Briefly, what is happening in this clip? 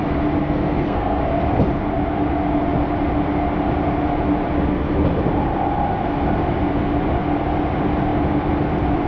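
Running noise heard inside a Ueno-Tokyo Line electric commuter train car. A steady rumble carries a constant low hum and a higher tone that wavers slightly.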